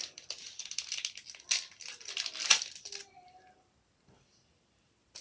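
Foil wrapper of a Pokémon card booster pack crinkling and tearing as it is opened by hand, in dense irregular bursts. It goes quiet for about a second and a half, then the crinkling starts again near the end.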